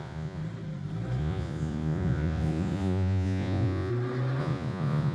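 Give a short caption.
Drift cars' engines revving hard and falling back again and again as they slide through the corners.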